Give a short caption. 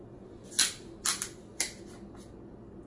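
Aluminium beer can being handled and cracked open.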